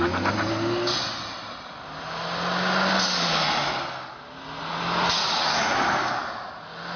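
A Ford Mustang EcoBoost's turbocharged 2.3-litre four-cylinder revs up and lets off in repeated pulls as it drives past. Each time the throttle closes, the blow-off valve, converted to vent to atmosphere, lets out a sharp hissing whoosh.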